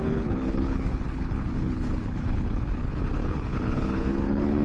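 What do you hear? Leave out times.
Aprilia Tuono V4 Factory's V4 engine, on its stock exhaust, under way on the road.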